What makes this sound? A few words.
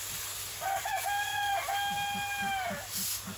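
chicken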